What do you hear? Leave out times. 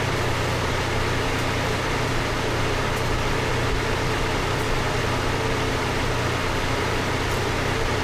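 Small desk fan running steadily: an even rush of air over a low, constant motor hum.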